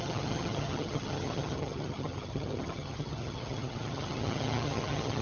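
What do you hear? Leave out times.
Upper Spokane Falls on the Spokane River: whitewater rushing over the falls and rapids in a loud, steady rush of water noise.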